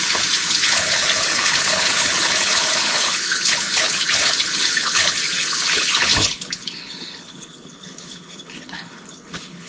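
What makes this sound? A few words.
water tap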